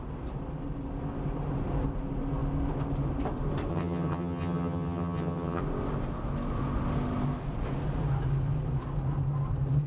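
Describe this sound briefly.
V8 race car engine revving hard through the gears on a lap, heard from inside the car. The note repeatedly climbs in pitch under acceleration and breaks off at each gear change or lift for a corner.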